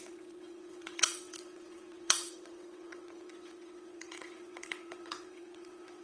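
A few sharp clicks and taps from hands fitting stripped wire ends into a small plastic switch connector, the two loudest about a second and a half and two seconds in, over a faint steady hum.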